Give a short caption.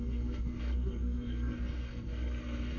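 Washing machine in its spin cycle, heard from inside the drum among the clothes: a steady motor hum with a low rumble, unbroken and at an even speed.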